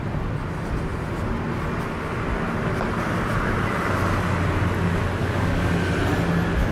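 Street traffic: a motor vehicle's engine hums nearby, growing louder from about halfway through as it comes closer.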